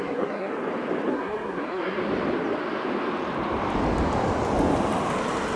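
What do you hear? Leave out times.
Twin jet engines of a Boeing 777-300 airliner making a steady rushing noise.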